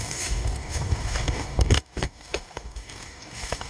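Footsteps crunching through dry leaf litter on a forest floor, with three or four sharp cracks about halfway through.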